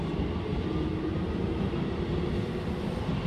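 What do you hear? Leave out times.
Hokuso Railway 7300-series electric train, set 7308, accelerating away from the station.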